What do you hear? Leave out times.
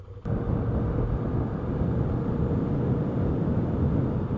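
Moto Guzzi V7 II Stone's air-cooled V-twin on the move, with wind noise on the helmet-mounted mic.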